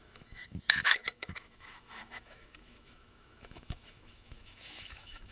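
Small clicks and scraping as a lens cap is fitted onto the lens hood of a Leica Q camera and the camera is handled, with a cluster of clicks about half a second in, a rubbing rustle later and a knock near the end.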